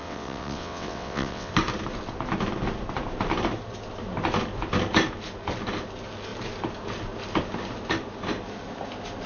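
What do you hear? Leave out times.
Serrated bread knife sawing back and forth through the hard crust of a round sourdough loaf, making an uneven run of crunching, crackling strokes.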